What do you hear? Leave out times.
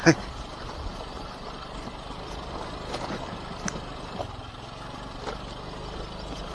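Scooter engine running low and steady at slow riding speed on a rough dirt road, with road noise.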